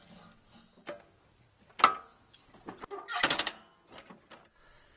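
The reel of a Toro Greensmaster 1600 greens mower is turned by hand against its bedknife, making a few sharp clicks and snips as the blades pass the bedknife. The sharpest click comes about one and a half seconds in, and a short rasping cut about three seconds in. These are the sounds of a reel-to-bedknife contact check, which should show light contact along the whole edge.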